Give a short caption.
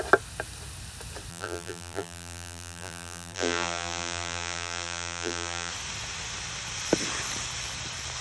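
Chopped mushrooms and vegetables frying in a black metal wok, stirred with a flat wooden spatula.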